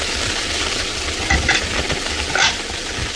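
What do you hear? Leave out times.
Steady hiss of an early sound-film track with a few light clinks of crockery set down on a table.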